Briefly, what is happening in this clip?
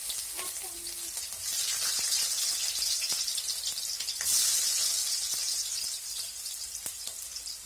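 Chopped onion and ginger frying in hot oil in an iron kadai: a steady sizzle with scattered crackles.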